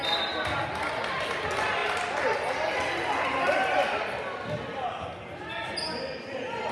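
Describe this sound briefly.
Basketball game in a gym: a ball bouncing on the hardwood court among indistinct calls and shouts from players, coaches and spectators, echoing in the large hall.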